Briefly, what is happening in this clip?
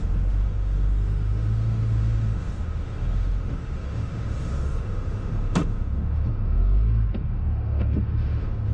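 Snow-plow pickup truck heard from inside the cab, its engine running with a steady low drone that swells and eases as it moves around the lot, with a few sharp clicks.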